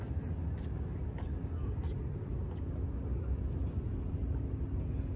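Steady outdoor background rumble, loud and low, with a high, steady insect drone held over it.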